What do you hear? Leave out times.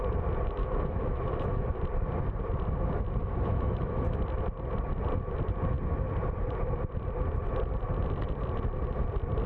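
Wind rushing over a GoPro Hero 3 on a road bike descending at about 60 km/h, with the tyres running on asphalt: a loud, steady rush with a constant hum.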